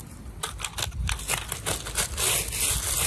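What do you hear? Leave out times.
Dry leaves and litter crunching and rustling as a sandaled foot kicks and sweeps them off a metal street drain grate, in a rapid, uneven run of crackles.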